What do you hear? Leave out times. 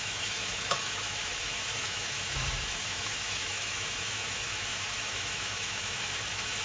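Beef steaks searing in hot olive oil on a ridged grill pan, a steady sizzle over high heat.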